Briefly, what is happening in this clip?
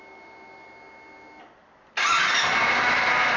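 Kawasaki Versys-X 300's parallel-twin engine being started: first a faint steady whir as the fuel pump primes with the ignition on.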